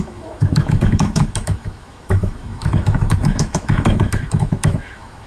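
Typing on a computer keyboard: two runs of quick keystrokes, with a short pause about one and a half seconds in.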